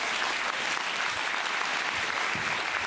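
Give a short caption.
Theatre audience applauding: a few scattered claps.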